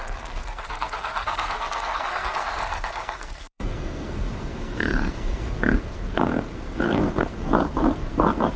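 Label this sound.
pig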